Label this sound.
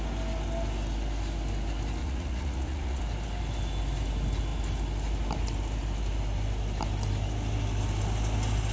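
excavator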